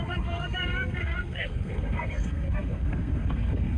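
Wind buffeting the microphone in a steady low rumble, with faint calls from players' voices in the distance.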